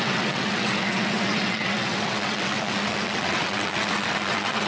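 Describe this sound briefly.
A steady low engine hum over a constant wash of sea and wind.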